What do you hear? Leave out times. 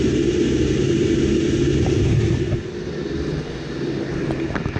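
Steady low mechanical hum with constant tones, from the snowmelt system's gas boilers and circulator pumps running while the system is tested.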